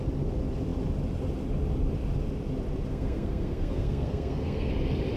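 Wind buffeting the microphone: a steady, low rumble with no distinct events.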